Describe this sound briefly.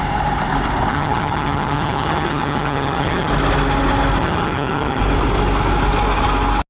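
Narrow-gauge train running into the station on the Ravenglass & Eskdale Railway. The running noise grows steadily louder as it comes alongside, with a steady high-pitched tone through it.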